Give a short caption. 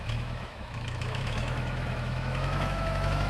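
A farm tractor's diesel engine runs steadily under load while it pulls a disc implement through dry ground. A wavering high-pitched whine rides over the engine for much of the time.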